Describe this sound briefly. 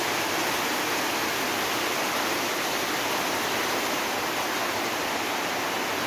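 Torrential rain falling steadily on wet ground and brick paving, a loud, even hiss with no let-up.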